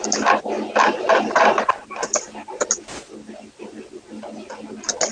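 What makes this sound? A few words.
keyboard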